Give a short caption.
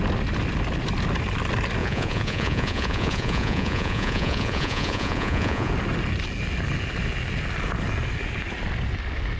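Wind on the microphone and the steady rumble of a Trek Farley 7 fat bike's tyres rolling over a stony trail while riding.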